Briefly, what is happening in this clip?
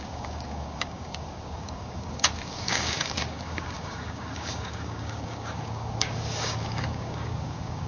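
Handling noise as a catfish rod is lifted from its holder: a few sharp clicks and brief scrapes, over a low steady hum.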